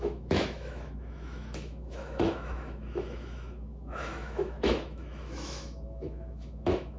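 Thuds of feet and hands landing on a floor during bodyweight squat thrusts (jumping the feet back and forward from a squat). A heavy landing comes about every two seconds, often with a lighter knock just before it.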